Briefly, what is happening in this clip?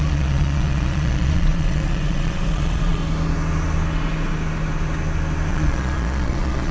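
Steady low engine drone and road noise inside a moving car's cabin.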